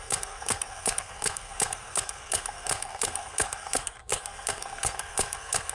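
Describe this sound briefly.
Empire BT-4 Slice G36 mechanical paintball marker fired semi-automatically as fast as the trigger is pulled.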